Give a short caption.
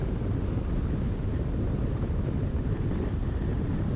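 Wind buffeting the microphone over the steady low rumble of a car driving.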